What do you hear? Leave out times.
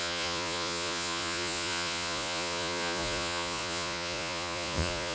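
Benso band sawmill running steadily as it saws a hard teak log.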